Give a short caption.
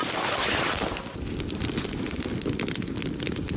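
Wood campfire crackling.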